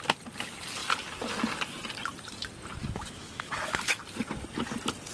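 Irregular wet squelches, drips and small splashes of a hand working through mangrove mud and shallow water, with scattered sharp clicks.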